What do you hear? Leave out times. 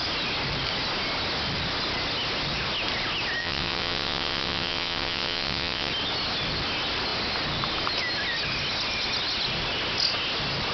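Rural outdoor ambience.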